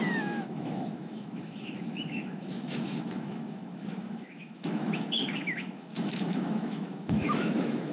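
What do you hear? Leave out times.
Dwarf mongooses foraging close by, scratching and rustling in dry leaves and soil with scattered sharp clicks and knocks. Short high chirps come and go throughout.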